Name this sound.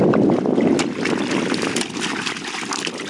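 lapping water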